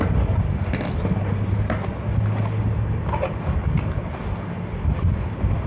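Cardboard shipping box handled by hand, its flaps folded open: scattered short cardboard taps and rustles, half a dozen sharp clicks spread through.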